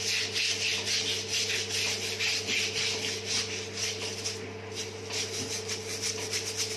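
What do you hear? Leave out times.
Stiff-bristled plastic scrubbing brush scrubbed back and forth over the greasy cast-iron base of a milling machine, a scratchy swish on each quick stroke.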